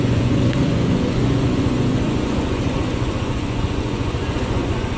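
Motorcycle engine idling steadily, a low rumble with an even rapid pulse.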